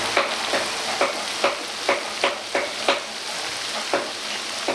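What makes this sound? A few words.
deep frying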